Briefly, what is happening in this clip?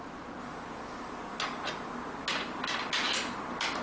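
Light clicks of the white plastic clamps being handled on a heat-set machine's catheter tray, several in quick succession.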